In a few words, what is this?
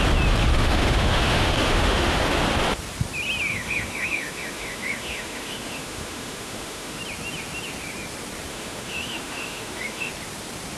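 bird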